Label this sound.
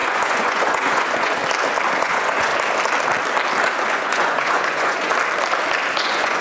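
applause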